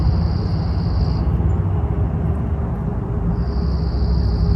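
A high, steady trilling call, held about a second and a half, sounds twice at the same pitch over a steady low background noise.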